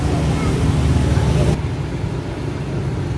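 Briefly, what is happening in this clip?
Motor scooters passing close by with a steady engine rumble and road noise.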